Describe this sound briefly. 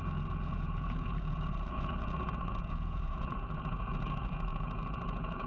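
Off-road motorcycle engine running loud and steady as the bike rides along a dirt track.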